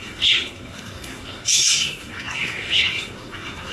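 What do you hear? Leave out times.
Budgerigars chirping in short scattered calls while bathing, with bursts of water splashing and wing fluttering in a shallow bath dish.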